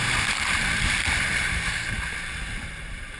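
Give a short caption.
Jet ski running across choppy water.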